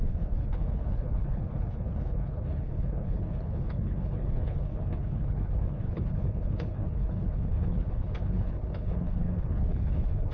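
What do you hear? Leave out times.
Volvo FH truck driving along, its engine and the road noise making a steady low rumble, with a few faint clicks here and there.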